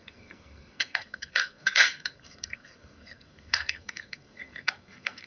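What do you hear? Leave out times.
Small plastic and metal parts of a model railway coach being handled and taken apart by hand on a table.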